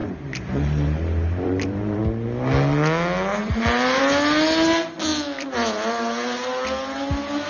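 Sports car engine revving hard, then accelerating with a long rising note, dropping sharply about four and a half seconds in at a gear change and pulling up again to a steady high note.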